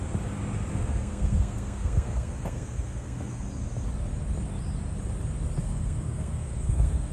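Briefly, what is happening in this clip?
Insects calling in a steady, high-pitched drone, over a low background rumble.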